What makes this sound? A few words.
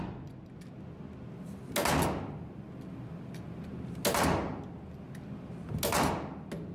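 nail gun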